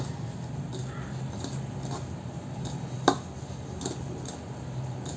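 Fingers rubbing and mixing flour and sugar in a bowl: soft, faint rustling with a few light clicks and one sharper tap a little past three seconds in, over a steady low hum.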